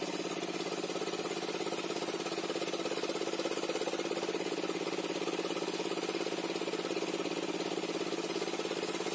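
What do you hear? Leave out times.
Homemade table saw's motor and circular blade running steadily while ripping an old mahogany log, the pitch sagging briefly several times as the blade takes load.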